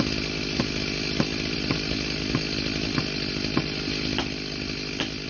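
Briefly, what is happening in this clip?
Stihl MS 462 two-stroke chainsaw idling while a hammer drives steel-struck felling wedges into the back cut of a spruce.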